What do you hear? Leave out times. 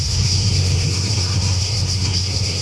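Cicadas chirring in one steady high buzz, over a low steady drone.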